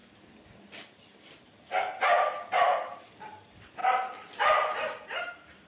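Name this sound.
dog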